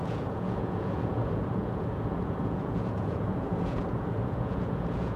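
Road and engine noise inside the cabin of a 2016 Mitsubishi Shogun 3.2 DI-D turbo-diesel on the move: a steady low hum over tyre rumble.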